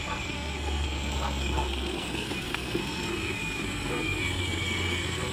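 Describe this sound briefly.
Small electric motor and gearbox of a battery-powered ride-on toy motorcycle whirring with a steady whine as it drives along.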